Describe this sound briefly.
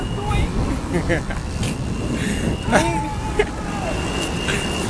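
Steady road traffic noise from a busy highway below.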